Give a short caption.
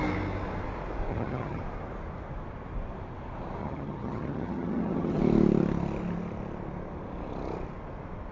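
Honda Vario 125 scooter ride heard from the rider's helmet: the engine running steadily under wind rumble on the microphone, with other traffic passing.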